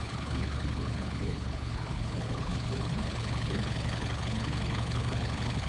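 Austin 10's side-valve four-cylinder engine idling steadily.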